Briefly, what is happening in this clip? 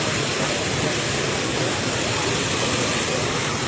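A tall jet of water spouting up from the ground and falling back onto bare earth, making a steady, unbroken rush of splashing water.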